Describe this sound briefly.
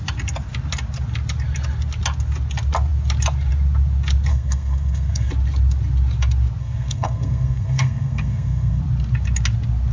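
Scattered light clicks and ticks of a spark plug socket and extension being turned by hand, threading a spark plug with a thread-repair insert into a Ford 5.4 Triton's cylinder head, over a steady low hum.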